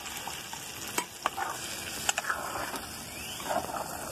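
Red chile sauce sizzling as it is poured onto cooked pork in a hot clay cazuela, with a metal spoon stirring and clinking against the pot a few times.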